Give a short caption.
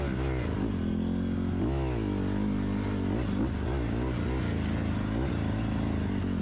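Honda CRF150R dirt bike's single-cylinder four-stroke engine being ridden hard, its pitch rising and falling over and over as the throttle is opened and closed and gears change.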